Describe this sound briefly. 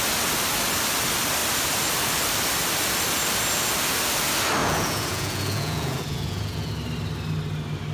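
Turbocharged 5.3-litre LS V8 with a single S475 turbo, running on an engine dyno. It idles with a brief throttle blip.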